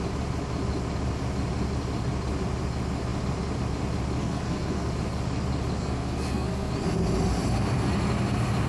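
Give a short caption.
Transit bus's Caterpillar C13 ACERT diesel engine with its ZF Ecomat automatic transmission, heard from on board, running steadily.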